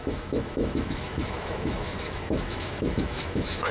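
Dry-erase marker writing on a whiteboard: a quick run of short strokes and taps, many with a faint high squeak.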